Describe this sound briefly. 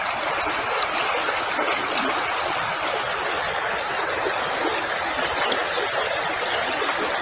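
Running water of a stream, a steady even rush that does not change.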